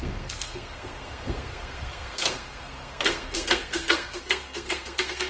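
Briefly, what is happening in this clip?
Kickstarter of a freshly installed Lifan 125 semi-automatic engine in a Honda CT70 being kicked over on its first start.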